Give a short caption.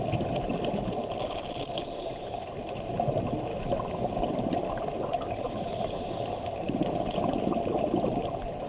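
Underwater sound picked up by a camera on a reef at night.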